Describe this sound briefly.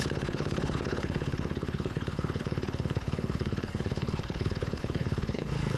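2014 Kawasaki KX250F's single-cylinder four-stroke engine through an FMF Factory 4.1 RCT slip-on exhaust, just started.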